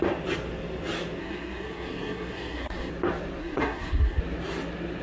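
Chalk writing on a blackboard: a few sharp taps of the chalk against the board, one just after the start and two close together about three seconds in, with faint scratchy strokes between.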